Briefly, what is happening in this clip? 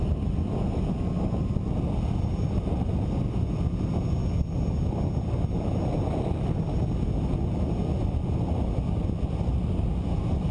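Tricopter's three electric motors and propellers running in flight, heard from the camera on board.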